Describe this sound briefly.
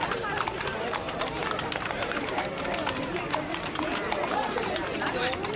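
Horses' hooves clip-clopping on a brick street as horses and horse-drawn carriages pass, over steady chatter from a crowd of onlookers.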